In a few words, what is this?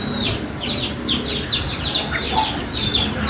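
birds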